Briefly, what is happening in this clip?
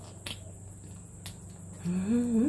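A few faint clicks as the cap of a small plastic dropper bottle is worked open by hand.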